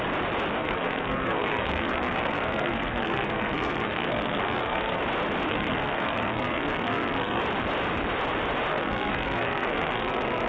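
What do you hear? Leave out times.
Loud, steady rush of wind buffeting the microphone of a camera on a vehicle moving at road speed, mixed with road noise; no engine tone stands out from the noise.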